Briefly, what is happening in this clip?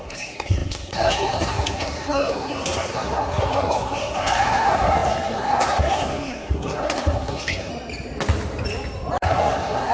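Badminton rally on a wooden sports-hall court: repeated sharp racket-on-shuttlecock hits and footfalls, with short rising-and-falling shoe squeaks on the floor, echoing in the large hall.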